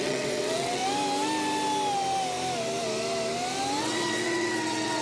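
5-ton military truck running, a steady engine whine that rises and falls slowly in pitch a couple of times.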